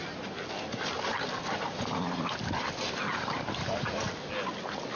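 Dogs play-wrestling on grass: short dog vocal sounds amid scuffling, with a sharp scuffle about a second in.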